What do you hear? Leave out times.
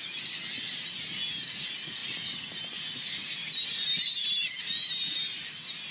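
A huge flock of ring-billed gulls calling all at once, a dense, unbroken din of overlapping high cries, with a low rushing noise underneath.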